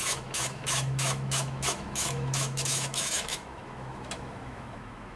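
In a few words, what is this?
ratchet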